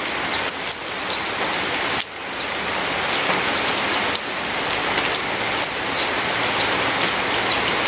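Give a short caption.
Steady rain falling, a dense patter of raindrops.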